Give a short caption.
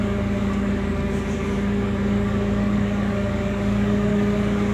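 A steady, even machine hum at one constant pitch.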